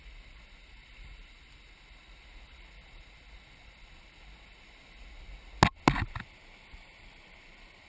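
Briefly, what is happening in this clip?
River water gurgling and lapping around a camera held at the surface of a rocky stream pool, heard steady and somewhat muffled.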